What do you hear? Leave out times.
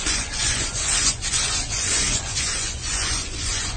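A hand smearing a wet floor coating across a bare floor in sweeping strokes.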